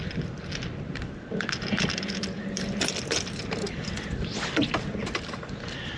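Handling noise from unhooking a just-caught largemouth bass: scattered light clicks and clinks, typical of a Whopper Plopper topwater lure's metal hooks, with one sharp knock about four and a half seconds in.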